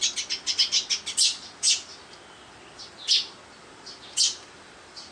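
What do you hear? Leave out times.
Eurasian tree sparrows chirping at a seed bowl: many short, sharp chirps, now single, now in quick runs.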